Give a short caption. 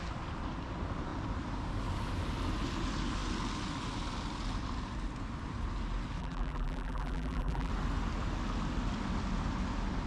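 Street ambience of road traffic: a steady rumble of passing vehicles.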